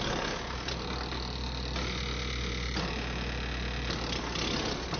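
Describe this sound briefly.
Tractor-driven Mills wood chipper running, its steady engine hum under the grinding of a long sawmill slab being pulled in and chipped.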